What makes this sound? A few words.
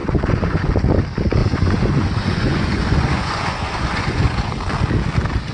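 wind noise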